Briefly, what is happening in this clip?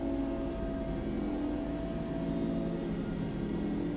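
Dense experimental drone-and-noise mix.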